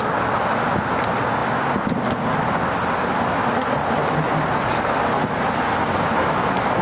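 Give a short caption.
Steady road-traffic noise, with a few faint sharp pops.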